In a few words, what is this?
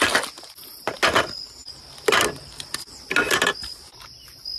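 camp stove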